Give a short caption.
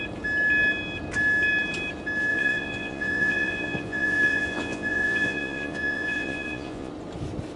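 Level crossing audible warning alarm beeping.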